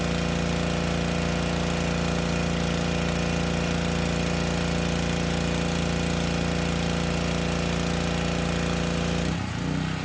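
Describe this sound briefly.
Yamaha PowerStroke 3100 PSI pressure washer's gas engine running steadily at close range while the spray wand is in use.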